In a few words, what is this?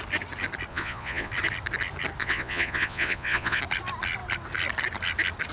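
duck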